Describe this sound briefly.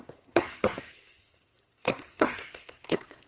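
Paintball markers firing.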